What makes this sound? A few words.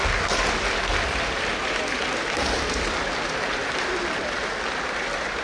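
applause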